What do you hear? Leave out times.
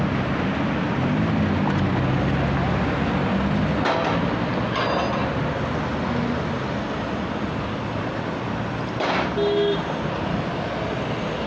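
Supercar and road traffic engines.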